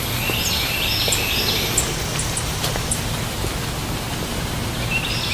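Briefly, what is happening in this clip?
Garden ambience.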